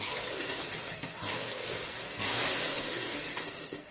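Pioneer sewing machine running and stitching fabric, picking up speed in three surges before it stops just before the end.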